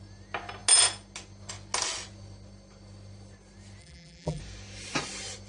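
A bread machine's black kneading paddle and its thin metal hook tool being set down on a countertop. There is a sharp metallic clink with a brief high ring about half a second in, a few lighter clicks around it, and a duller knock near the end.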